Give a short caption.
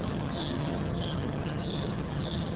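Approaching MBTA commuter train's diesel locomotive giving a low steady rumble.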